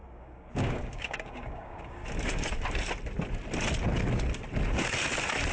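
Car crashing off the road into pine trees, heard from inside the car: a sudden loud impact about a second in, then continuous crashing, scraping and cracking of branches and wood.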